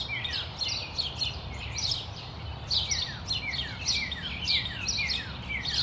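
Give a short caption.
Birds chirping: a dense, continuous chorus of short, quick calls, each sweeping down in pitch, over a low steady hum.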